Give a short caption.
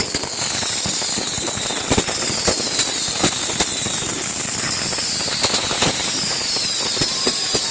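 Fireworks going off in a rapid barrage: constant crackling and sharp pops.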